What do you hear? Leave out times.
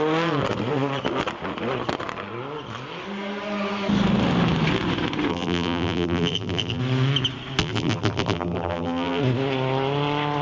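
Skoda Fabia WRC rally cars' turbocharged four-cylinder engines at full race pace: first one blips and revs up and down.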